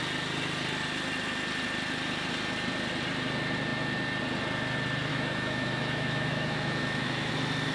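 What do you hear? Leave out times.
Stand-on leaf blower's Vanguard engine running steadily, with a steady high whine over the engine note.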